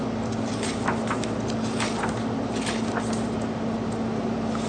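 Paper pages of a 1917 book being turned and smoothed by hand, a string of soft brief rustles, over a steady low electrical hum.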